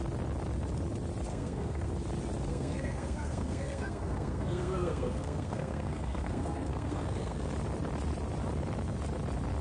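Engine of a small outrigger boat running steadily under way, with wind buffeting the microphone and water rushing past the hull.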